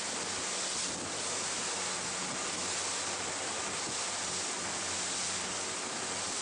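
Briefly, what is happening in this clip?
Wind buffeting the microphone over choppy water.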